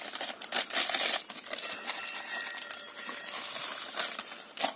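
Dry semolina (suji) being poured into a mixing bowl: a continuous grainy rustling hiss studded with small clicks.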